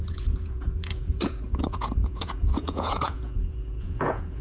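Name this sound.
pepper mill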